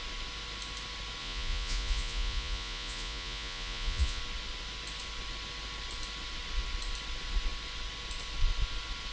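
Computer mouse clicking about once a second, faint short ticks over a steady recording hiss and hum, with a few low bumps.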